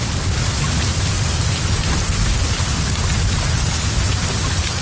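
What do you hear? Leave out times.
Heavy rain falling steadily.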